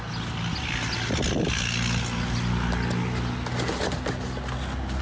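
A steady low engine drone in the background, swelling louder from about half a second in, with a few short knocks and rustles of something being handled.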